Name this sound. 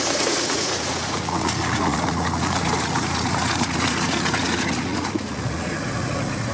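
engine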